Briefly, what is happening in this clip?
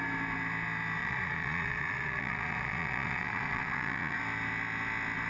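Sport motorcycle engine running hard at speed, with heavy wind rush over the bike.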